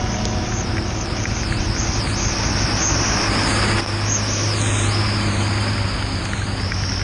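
Harley-Davidson Street 750's V-twin engine running at a steady low pitch, under a continuous hiss of wind and rain.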